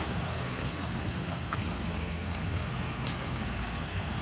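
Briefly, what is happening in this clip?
A steady, high-pitched insect drone holding one unbroken tone, over a low background rumble.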